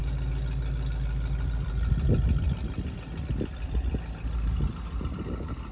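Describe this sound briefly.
1973 Ford Bronco's 302 V8 with dual exhaust idling steadily.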